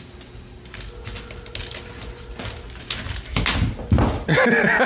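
A cat dropping from a plastic pet playpen onto a wooden floor: faint clicks, then two low thumps about three and a half and four seconds in. A person's voice follows near the end and is the loudest sound.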